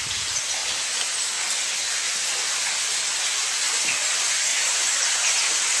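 Steady rush of flowing water, an even hiss with no pauses or strokes.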